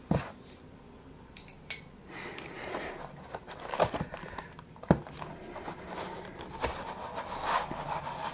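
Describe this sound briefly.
Hands handling a folding knife and its cardboard presentation box: scattered sharp clicks and taps.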